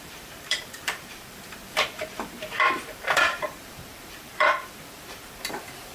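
Hard clicks and clinks as a D-cell battery holder is set into a ceramic fountain's battery compartment and the ceramic lid is handled. There are a few light ticks, then the loudest knocks come about two and a half seconds in, half a second later, and near four and a half seconds in.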